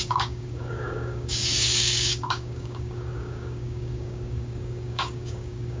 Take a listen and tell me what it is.
Sound effects > Objects / House appliances
AIRBrst-Samsung Galaxy Smartphone, CU Air Freshener, Spray, Trigger Clicks Nicholas Judy TDC
An air freshener spraying with trigger clicks.